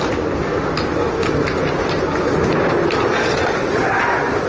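Poker chips clicking as they are handled: a few sharp, irregular clicks over low room noise.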